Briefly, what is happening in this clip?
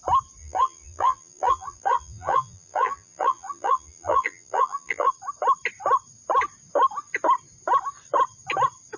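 White-breasted waterhen (ruak-ruak) calls.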